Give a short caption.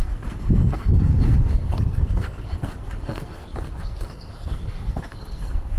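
Footsteps of a person walking on a worn asphalt road, a steady run of short steps.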